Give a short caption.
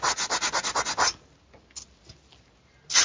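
Maroon abrasive pad scrubbed rapidly back and forth along the old steel blade of an M95 bayonet wet with WD-40, in three long runs broken by short pauses. A few knocks fall in the pauses.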